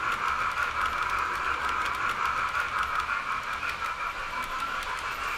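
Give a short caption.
00 gauge model train, a steam locomotive hauling coaches, running along the track.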